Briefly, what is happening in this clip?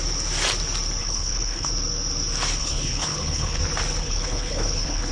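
Insects trilling in one steady, high-pitched tone.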